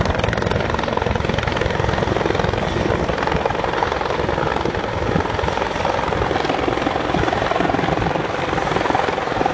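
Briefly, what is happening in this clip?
CH-146 Griffon twin-turboshaft helicopter hovering low with a slung load, a steady close-up rotor chop and turbine noise that holds level throughout.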